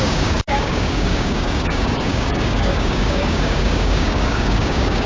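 Steady rush of a gorge creek tumbling over small cascades, an even roar of white water. It drops out for an instant about half a second in and again near the end.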